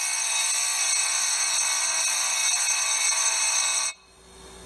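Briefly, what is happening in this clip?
Abrasive dressing stick held against a spinning grinding wheel, making a loud, steady grinding with many high-pitched tones as it roughs a 45-degree angle on the wheel's edge before crush dressing.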